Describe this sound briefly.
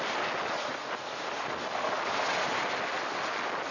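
Freight train passing at speed.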